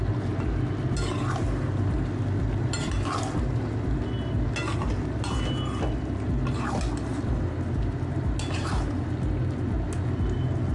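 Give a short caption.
A metal spatula stirring and scraping mutton pieces through thick masala in a metal pan.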